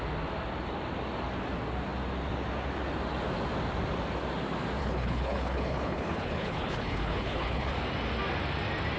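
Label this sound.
background noise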